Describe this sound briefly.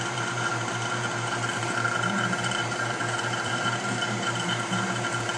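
Vacuum pump running steadily as it draws down a chamber of ice water. It makes a low hum with a fast, even pulse and a steady higher whine above it.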